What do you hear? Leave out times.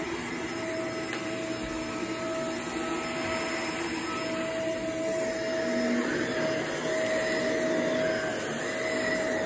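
Shark vacuum cleaner running steadily over carpet: a constant motor tone with a fainter higher sound that wavers in pitch.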